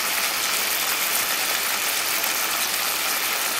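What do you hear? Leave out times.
Chicken thighs frying in marinade in a stainless steel pan, a steady sizzle.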